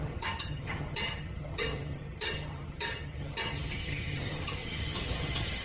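Hammer blows on metal, about seven strikes roughly half a second apart, each ringing briefly, then stopping about three and a half seconds in. A steady low workshop hum runs underneath.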